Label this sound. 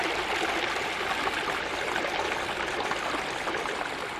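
stream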